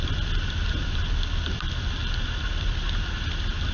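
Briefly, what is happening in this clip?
Steady outdoor background noise: a low rumble under a steady high hum.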